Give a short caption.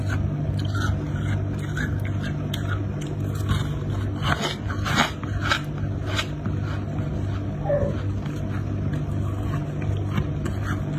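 Freezer frost being bitten and chewed.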